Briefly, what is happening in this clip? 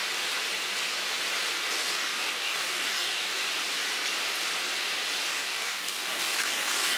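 Water running steadily in a tiled bathhouse.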